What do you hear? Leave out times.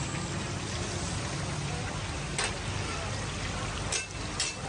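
Beef chapli kababs frying in a wide pan of hot oil, a steady sizzle over a low hum.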